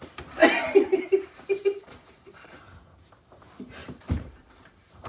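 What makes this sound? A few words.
laughter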